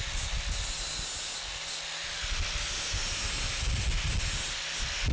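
Handheld grinder running steadily on a piece of steel bracket stock, deburring its sharp cut edges: a constant motor whine under a loud grinding hiss, with a few low knocks near the end.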